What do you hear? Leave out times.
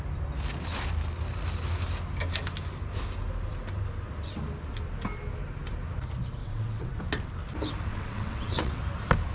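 Handling noises from the operator at a backhoe loader: keys jangling and a run of sharp clicks and knocks from the cab door and fittings, over a low steady rumble.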